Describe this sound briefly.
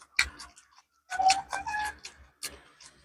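Close-miked eating sounds of a person eating fried fish with rice and sambal by hand: wet chewing, lip smacks and tongue clicks in irregular bursts with short pauses.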